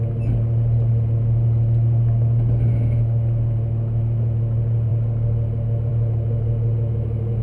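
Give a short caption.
Jeep engine running with a steady low drone while driving slowly over a rocky dirt off-road trail, easing off briefly a few times, with light clicks and rattles from rocks under the tyres.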